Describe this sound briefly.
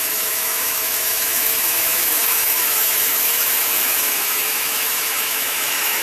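Dyson cordless stick vacuum running steadily.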